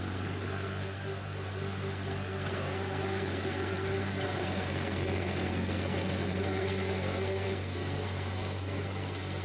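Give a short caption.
Massey-Harris 22 tractor's four-cylinder engine running steadily as the tractor drives, growing louder in the later part of the clip as it moves nearer.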